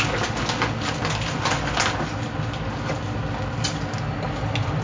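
Dried fish (buwad) frying in shallow oil in a frying pan: a light sizzle with many small crackles and pops, thickest in the first two seconds, then thinning out.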